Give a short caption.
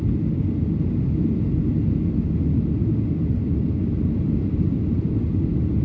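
Jet airliner climbing after takeoff, heard inside the cabin: the steady, even rumble of the engines and rushing air.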